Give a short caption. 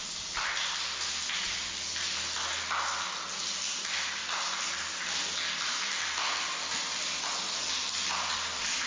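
Bore water pouring steadily from a poly pipe into a nearly empty concrete water tank, splashing onto the shallow water on the tank floor.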